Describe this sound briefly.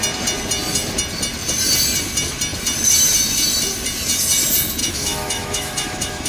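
Loaded coal hopper cars rolling past over a grade crossing: a steady clatter of wheels on the rail joints.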